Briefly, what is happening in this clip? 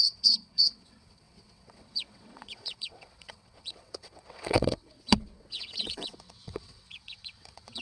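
Day-old Call ducklings peeping.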